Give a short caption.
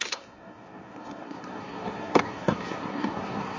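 Compressed-air blow gun hissing as it blows dust out of the engine air filter.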